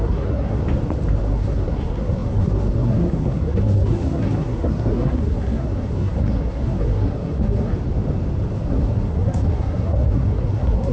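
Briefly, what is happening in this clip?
Alstom X'Trapolis electric suburban train running, heard from inside the carriage: a steady low rumble of wheels on track with a few faint scattered clicks.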